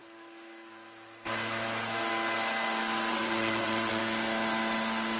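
Backpack leaf blower running with a steady engine hum. About one and a half seconds in it turns abruptly louder, adding a strong rush of air, and runs on steadily.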